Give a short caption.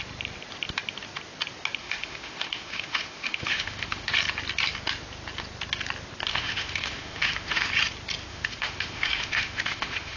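Light plastic clicks and rattles, coming in irregular clusters, as a Plarail toy train car's plastic body, chassis and wheels are handled and worked on by hand.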